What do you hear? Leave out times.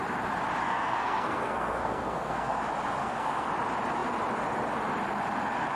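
Steady road-vehicle noise, an even rush of tyres and engines with no siren.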